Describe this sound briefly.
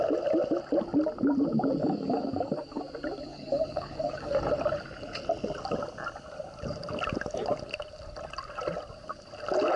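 Muffled underwater water noise picked up by a submerged camera while snorkeling.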